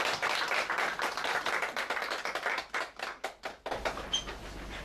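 Audience applause, many hands clapping, thinning out and stopping about three and a half seconds in.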